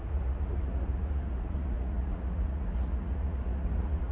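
Rubber-tyred Paris Métro MP14 train running through a tunnel, heard from inside the front of the carriage: a loud, steady low rumble with a hiss of running noise over it.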